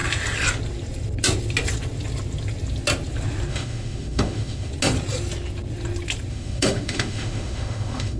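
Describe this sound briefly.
A spoon stirring curry chicken in a stainless steel pan, the wet food shifting with scattered clicks of the spoon against the pan over a steady low rumble.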